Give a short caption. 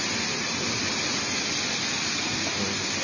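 Steady hiss of high-pressure water spray from a self-service car wash pressure washer.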